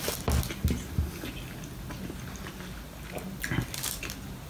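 A person chewing a mouthful of French tacos, a large grilled wrap filled with meat and sauce, faintly, with a few short wet clicks and smacks: the sharpest about half a second in, and a few more near four seconds.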